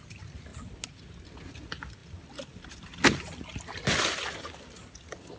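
A single sharp click about three seconds in, followed by a brief splash of water at the pond's edge, over faint outdoor background.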